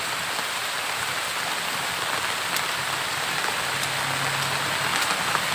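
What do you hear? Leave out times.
Steady monsoon rain falling on leaves and grass.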